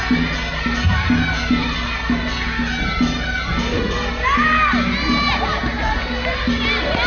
Xīnxīng Park, Taipei City - Glove puppetry
Taipei City, Taiwan, 3 November 2012, 20:27